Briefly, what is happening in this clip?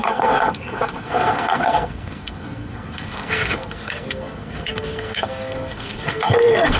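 Hands fitting a racing harness: nylon webbing rubbing and sliding, with metal buckles and mounting hardware clicking, clinking and scraping irregularly against the car's bodywork.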